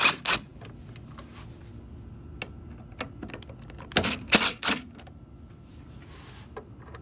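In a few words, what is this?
screwdriver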